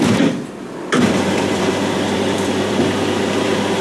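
Motorized sliding whiteboard panels being raised: the lift motor starts with a clunk about a second in and then runs with a steady hum.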